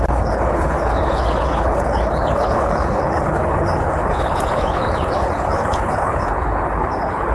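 Small birds singing, repeated short high chirps and falling notes, over a steady background rush.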